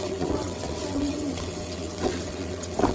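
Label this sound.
frying food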